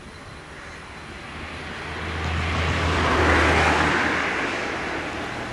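A motor vehicle passing by: its noise swells to a peak about three and a half seconds in and then fades, over a low engine hum.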